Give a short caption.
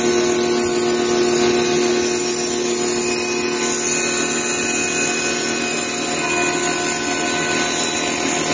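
Bosch Aquatak 125 electric pressure washer running steadily: the motor and pump hum under the hiss of the high-pressure water jet striking concrete.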